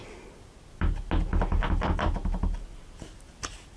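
Clear acrylic stamp block tapped again and again onto a foam ink pad to ink the stamp, a quick run of soft taps at about six a second lasting about two seconds. A sharp click comes at the very start and a lighter one near the end.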